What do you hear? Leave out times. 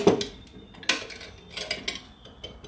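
Steel C-clamps being loosened and knives with wooden handle scales lifted out of them, metal clanking and clinking against metal and the wooden bench in irregular knocks.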